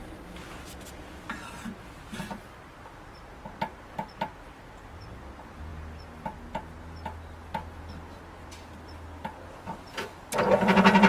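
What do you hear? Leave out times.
Drill press fitted with a twin-blade adjustable circle cutter cutting a round hole through a wooden board.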